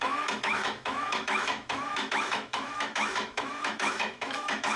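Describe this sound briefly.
Datamax M-4308 thermal barcode printer running its automatic printhead-cleaning cycle.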